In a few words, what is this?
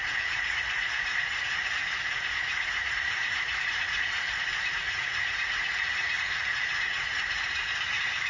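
model train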